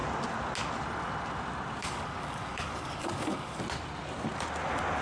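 Irregular sharp clicks and knocks, about eight over five seconds, over the low steady running of a concrete mixer truck.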